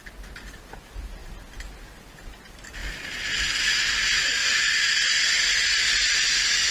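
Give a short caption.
Zipline trolley pulleys running along the steel cable.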